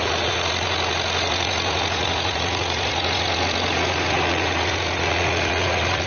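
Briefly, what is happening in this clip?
Mahindra Yuvo 415 DI tractor's diesel engine running steadily under load, driving a rotavator that churns through hard soil.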